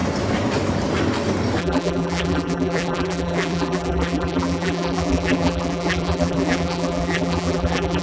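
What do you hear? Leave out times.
Several Jain high-speed paper cup forming machines running together: a steady, dense mechanical clatter of many fast clicks and knocks from their rotary turrets.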